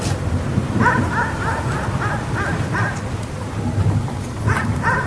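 A dog barking in quick runs of short, high yelps, a few times over, over a steady low rumble.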